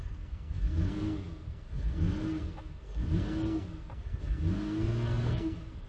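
Honda Ridgeline's V6 engine revved four times in gear, each rev rising and falling back, while the truck fails to move: its brakes are seized after sitting over the winter, as the owner suspects.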